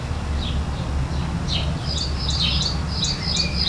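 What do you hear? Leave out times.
Small birds calling.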